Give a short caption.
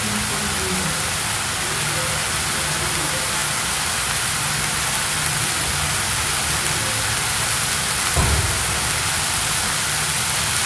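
Chicken pieces frying in oil in a pan, sizzling steadily as they are left to brown.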